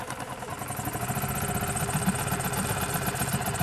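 Yamaha 5 hp petrol outboard running on choke just after a pull start, with a rapid, even ticking beat that grows a little louder after the first second.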